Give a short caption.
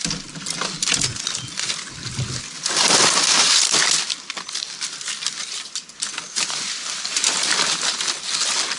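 Irregular rustling and crackling of dry material, broken by sharp snaps.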